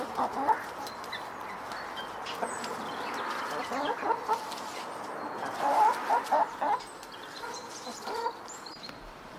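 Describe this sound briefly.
Chickens clucking softly as they peck at fresh greens on dirt, with many short scattered clicks and rustles among the calls.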